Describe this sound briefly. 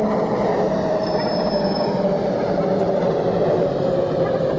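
Hong Kong MTR M-Train electric multiple unit running, heard from inside the car: a steady rumble of wheels on the track with the traction motors' whine slowly falling in pitch as the train slows.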